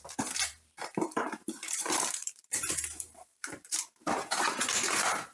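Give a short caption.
Plastic wrapping and foil card packs being torn and crinkled as a Panini Mosaic football hobby box is unwrapped and its packs are taken out and handled. The sound comes in irregular crackly bursts.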